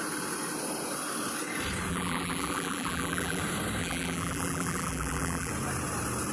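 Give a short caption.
Fire engine's diesel engine running with a steady low hum.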